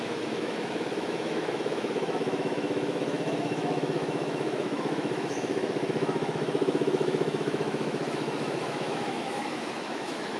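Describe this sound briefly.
Steady outdoor background noise.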